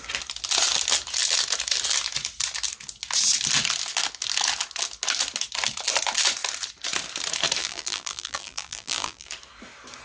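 A 2021 Topps Update baseball card pack wrapper being torn open and crinkled by hand: a dense run of irregular crackles and rustles that dies down about nine or nine and a half seconds in, as the cards are slid out.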